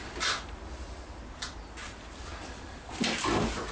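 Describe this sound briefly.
Irregular clicks, knocks and rustling of objects being handled on a cluttered workbench.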